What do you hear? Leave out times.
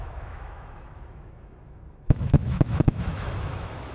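Aerial fireworks bursting.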